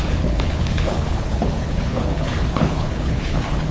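Dancers' shoes stepping and pivoting on a hardwood floor: irregular sharp taps and scuffs of high heels and leather soles over a steady low room hum.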